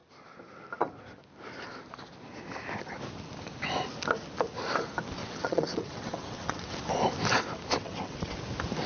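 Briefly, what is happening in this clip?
Irregular metal clinking and knocking from a Hi-Lift jack and its Lift-Mate wheel-hook attachment as the hooks are worked onto the wheel spokes.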